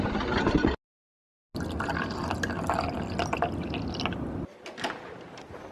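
Water poured into a drinking glass, splashing and bubbling as it fills. The sound breaks off completely for about a second near the start and drops much quieter near the end.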